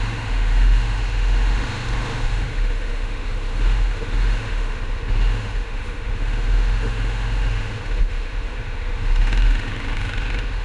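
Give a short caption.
Yamaha ATV engine running as the quad rides over a rough, rocky dirt trail: a continuous low engine rumble with a steady hum, its loudness rising and falling unevenly with the throttle and the bumps.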